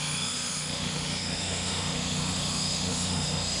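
An engine running steadily at a constant speed, a low hum with a hiss over it.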